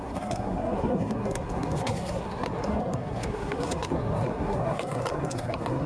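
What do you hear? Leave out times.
A steady low rumbling noise, with light clicks and ticks as galvanized tie wire is handled and threaded through a flat concrete roof tile.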